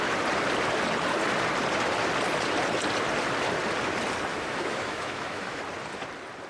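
Creek water flowing and rippling in a steady rush that slowly fades out toward the end.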